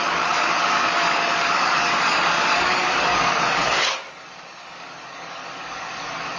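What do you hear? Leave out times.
John Deere 8410T track tractor's six-cylinder diesel engine running steadily as it drives up the ramps onto a trailer.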